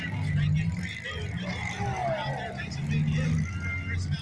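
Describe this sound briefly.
Several demolition-derby car engines running and revving together, their pitch rising and falling as the cars accelerate and ram each other.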